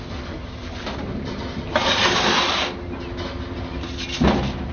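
A sponge scrubs across the stainless steel grill base in one stroke lasting about a second, a couple of seconds in. A short thump follows near the end, over a steady low background hum.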